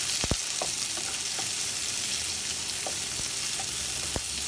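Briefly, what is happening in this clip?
Sliced shallots and garlic sizzling in hot oil in a non-stick wok.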